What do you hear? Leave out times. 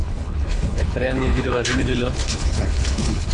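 Steady low rumble of a moving passenger train heard inside the carriage.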